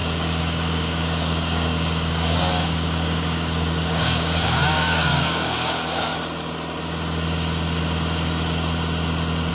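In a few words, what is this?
engine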